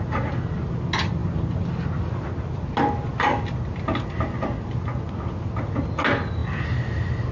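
Scattered clicks and knocks of hands and tools working on metal fuel-line parts along a bare truck frame: four louder knocks and several fainter ticks over a low steady hum.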